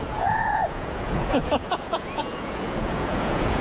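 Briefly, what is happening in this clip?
Shallow ocean surf washing and breaking around waders, a steady rush of water close to the microphone.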